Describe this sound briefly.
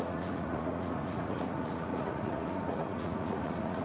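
A KiHa 100 diesel railcar running, heard from inside the cabin.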